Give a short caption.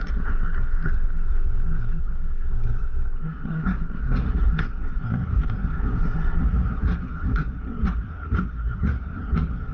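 Embraer E190 airliner's landing rollout heard inside the cockpit: a loud, steady low rumble from the wheels and twin turbofans on the runway.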